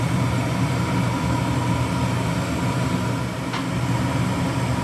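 A steady low mechanical hum from a kitchen appliance over a simmering stockpot, with one faint click about three and a half seconds in.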